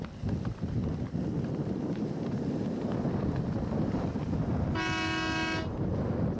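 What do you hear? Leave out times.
Wind buffeting the microphone on the water.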